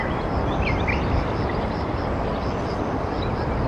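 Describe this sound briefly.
Outdoor ambience of birds chirping in quick repeated clusters, over a steady high insect trill and a low hiss.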